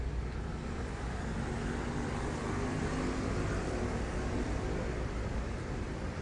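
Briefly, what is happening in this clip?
Street traffic rumbling steadily.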